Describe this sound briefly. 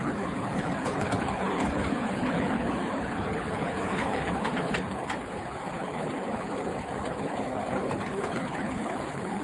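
5-inch gauge Sweet Pea coal-fired live-steam locomotive running along the track, a steady rushing sound.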